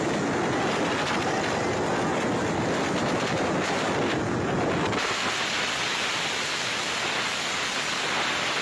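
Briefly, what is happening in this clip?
Heavy wind rushing over the microphone of a phone filming from a moving vehicle at speed, mixed with vehicle and road noise.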